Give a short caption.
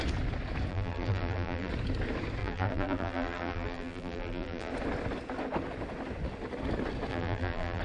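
Wind buffeting the microphone and tyres rolling fast over a hard-packed dirt trail during a mountain-bike descent, a steady rush with low rumble and small knocks.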